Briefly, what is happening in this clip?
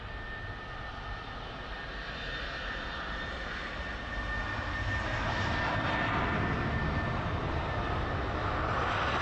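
Boeing 737-800's CFM56-7B turbofans at takeoff thrust on the takeoff roll. The sound builds steadily.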